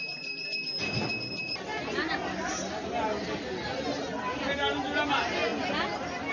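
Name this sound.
bell, crowd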